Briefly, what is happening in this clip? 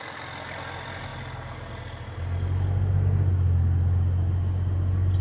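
Amphibious Combat Vehicle's engine running with a deep, steady drone.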